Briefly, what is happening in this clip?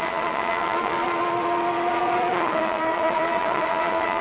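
Ferrari 3.5-litre V12 Formula 1 engine heard onboard at racing speed, its pitch sagging and climbing as the car runs through the corners and straights.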